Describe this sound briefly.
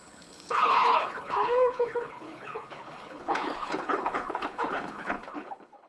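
A flock of chickens clucking as they are fed grain.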